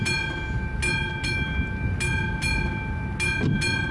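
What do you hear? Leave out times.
Level-crossing warning bell ringing with a steady run of struck, decaying strokes.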